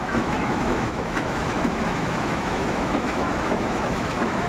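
Heavy hail and rain pelting the ground and surfaces in a dense, steady hiss.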